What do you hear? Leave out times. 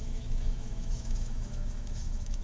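Engine and tyre noise of a moving vehicle heard from inside its cabin.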